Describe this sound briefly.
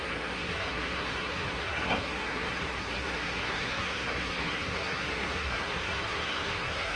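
Pushback tug's engine running steadily under the constant high whine of an airliner's engines on the ramp.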